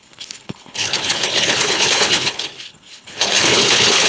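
Compact electric domestic sewing machine stitching in two short runs, the first starting about a second in and the second just past three seconds, each cutting off abruptly. It is running a second line of stitching along a sleeve seam.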